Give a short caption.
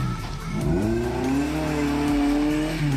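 Suzuki Katana (Jimny) 4x4 engine revving hard under load in deep mud.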